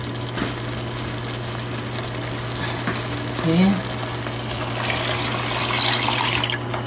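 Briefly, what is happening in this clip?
Wooden spatula stirring a thick goat stew in a pot.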